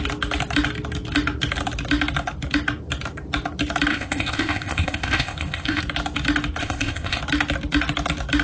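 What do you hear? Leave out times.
Fast, continuous typing on a 60% aluminum-case custom mechanical keyboard with lubed vintage Cherry MX Black linear switches and GMK ABS keycaps.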